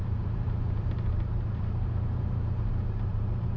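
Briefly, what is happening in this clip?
City bus engine and drivetrain running, heard from inside the passenger cabin as the bus moves: a low drone that steps up and down in pitch several times.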